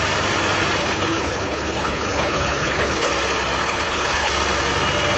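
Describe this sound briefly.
Tractor engine running steadily while the tractor spins circles on an icy surface, under a constant rushing noise.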